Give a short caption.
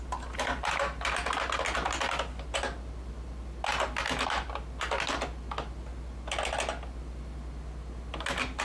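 Typing on a computer keyboard: bursts of rapid keystrokes with pauses between them.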